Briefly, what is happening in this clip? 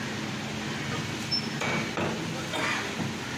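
Heavy meat cleaver chopping lamb on a wooden chopping block.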